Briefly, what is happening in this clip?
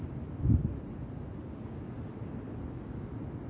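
Wind buffeting the microphone over the wash of breaking surf, with a few louder gusts thumping on the mic.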